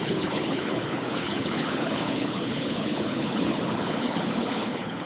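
Hot air balloon's propane burner firing in one long steady blast as the balloon climbs after lift-off, dying away near the end.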